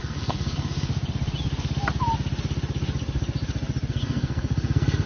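A small engine running steadily with a fast, even low pulse, growing louder toward the end. A few short bird chirps sound over it.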